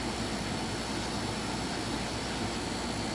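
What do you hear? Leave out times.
A steady mechanical drone with a low hum, unchanging throughout.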